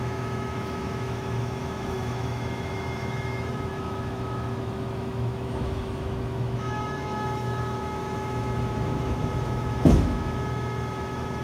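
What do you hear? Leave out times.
CNC vertical milling machine face-milling an aluminium bar with coolant: steady spindle whine and cutting hum with several held tones.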